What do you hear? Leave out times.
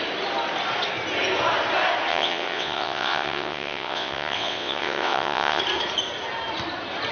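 Basketball game sound in a gymnasium: a ball bouncing on the hardwood court amid a crowd's voices.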